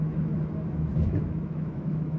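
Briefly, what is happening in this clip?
Steady low hum of a Montreal Metro train standing at a station platform, heard from inside the car.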